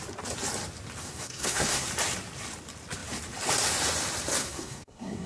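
Irregular crunching and rustling of dry leaves and twigs underfoot as people scramble up a steep, leaf-strewn bank. The sound cuts off abruptly near the end, leaving a faint low hum.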